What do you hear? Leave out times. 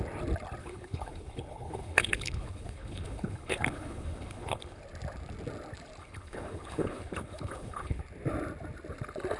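Water sloshing, splashing and gurgling against a camera at the sea surface, with bursts of bubbling as it dips under.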